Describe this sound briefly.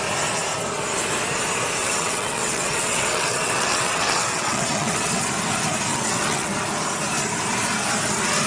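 Handheld gas blowtorch running with a steady, loud roar as its flame sears meat on a grill.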